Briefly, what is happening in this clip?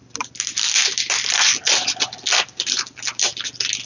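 Hockey card pack wrapper crinkling and tearing open in the hands.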